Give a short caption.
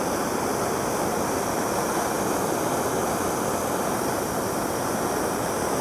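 Handheld gas torch on a yellow fuel cylinder burning with a steady hiss as its flame sterilizes the blades of pruning shears.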